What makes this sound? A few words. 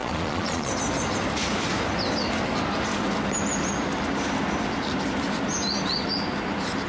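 bird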